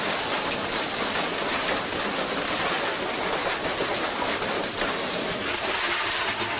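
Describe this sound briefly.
Washing machine running badly out of balance and shaking itself apart.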